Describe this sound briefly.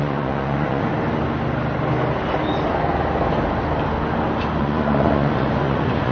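Cessna 172P Skyhawk's four-cylinder piston engine and propeller droning steadily as the plane flies overhead.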